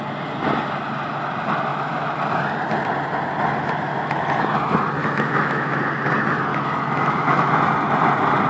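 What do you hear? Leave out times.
Claas Lexion 770 TerraTrac combine harvester running under load while threshing wheat: a steady engine and machinery drone with one constant low tone.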